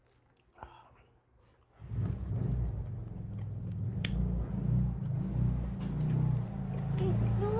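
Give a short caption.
Close-miked chewing and biting of crisp fried okoy (shrimp and carrot fritters), a quiet run of many small crunches and mouth clicks.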